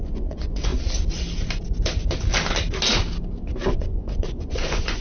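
Foil sheet-mask sachet being handled and opened by hand: irregular crinkling and tearing rustles in short bursts, the loudest a little before the middle.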